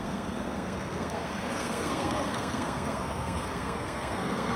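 Steady wind rush over a bicycle-mounted camera with tyre and road noise from riding along a city street, and a car passing close alongside partway through.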